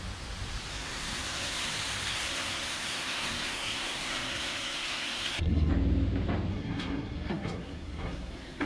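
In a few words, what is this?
stream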